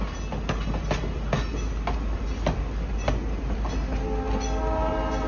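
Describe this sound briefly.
Passenger cars rolling past, their wheels clicking over the rail joints in a steady clickety-clack.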